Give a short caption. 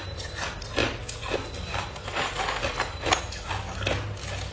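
Hard ice being bitten and chewed.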